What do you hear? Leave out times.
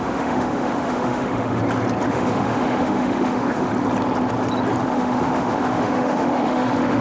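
Electric speed-record hydroplane running flat out across the water: a steady rushing noise with a low hum, growing slowly louder as the boat comes closer.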